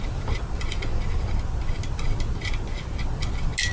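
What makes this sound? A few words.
bolts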